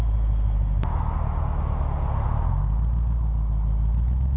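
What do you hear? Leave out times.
Mercedes SL55 AMG's supercharged 5.4-litre V8, heard right at the tailpipe with the resonators deleted, running under way and rising and falling in revs several times.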